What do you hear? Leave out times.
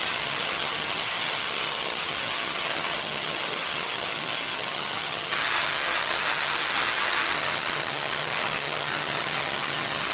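Whole chickens deep-frying in hot oil, a steady sizzling hiss.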